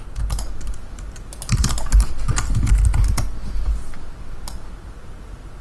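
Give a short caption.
Computer keyboard keys pressed one at a time for shortcuts rather than in continuous typing: scattered irregular clicks, some clustered.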